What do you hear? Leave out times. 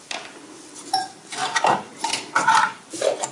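A screwdriver backing out motherboard screws and the board being handled out of a sheet-metal PC tower case: irregular small metallic clicks, clinks and scrapes.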